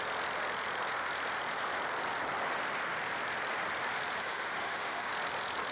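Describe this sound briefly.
Small engine of a homemade scrap go-kart running steadily under way, mixed with road noise.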